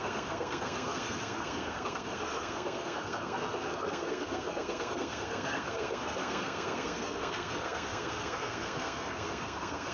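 Passenger train running at speed, its wheels clattering steadily over the rails. A few louder clacks come around the middle as it crosses the points at the station.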